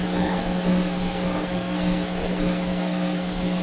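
Steady electrical hum made of several fixed low tones over a faint hiss.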